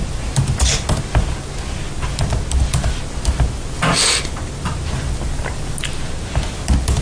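Computer keyboard keystrokes, a few scattered key clicks as a terminal command is typed, with a short hiss about three and a half seconds in.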